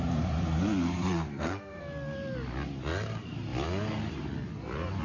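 Off-road dirt bike engines revving, their pitch rising and falling again and again with the throttle as the bikes climb. A sharp crack about one and a half seconds in.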